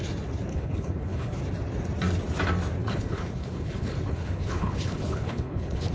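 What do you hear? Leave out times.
Thin plastic tablecloth strips crinkling and rustling in short irregular rustles as they are knotted onto a wire wreath frame, over a steady patter of heavy rain.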